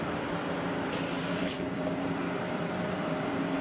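Willemin-Macodel 408MT CNC machine cutting with cutting oil flooding over the tool: a steady machine hum under a continuous spraying hiss, with a brief sharper hiss about a second in.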